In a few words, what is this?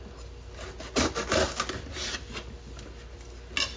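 plastic bag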